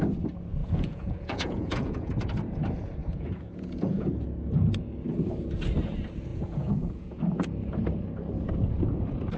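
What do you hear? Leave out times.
Wind buffeting the microphone and small waves slapping an aluminium jon boat's hull, with scattered knocks and clicks from fishing gear and hands moving about the boat.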